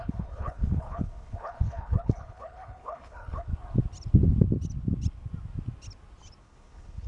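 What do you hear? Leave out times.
Wind buffeting the microphone.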